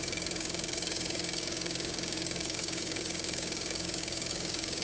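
An engine idling steadily, an even hum that neither revs nor changes.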